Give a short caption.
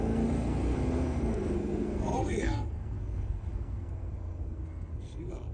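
502 cubic-inch big-block V8 of a 1972 Chevrolet Chevelle accelerating hard from inside the car.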